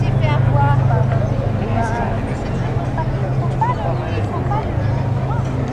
Rethymno, Crete, old harbour soundscape
Rethymno, Greece, 29 April 2019